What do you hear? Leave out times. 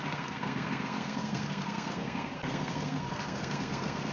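Wood-Mizer LX55 portable sawmill's engine running steadily, with its pitch shifting a few times.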